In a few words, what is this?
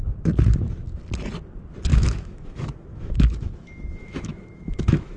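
footsteps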